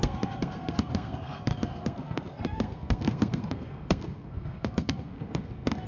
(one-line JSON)
{"title": "london, 2008, NYE fireworks and countdown with Big Ben, invisisci", "latitude": "51.51", "longitude": "-0.12", "altitude": "14", "timezone": "GMT+1"}